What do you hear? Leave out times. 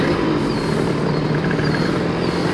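Yamaha RX-King two-stroke single engine with an aftermarket exhaust, heard from the rider's seat.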